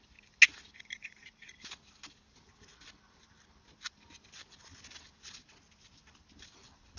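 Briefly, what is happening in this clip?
Gloved hands handling a Zippo lighter's insert and its cotton packing: scattered small clicks, taps and rustles.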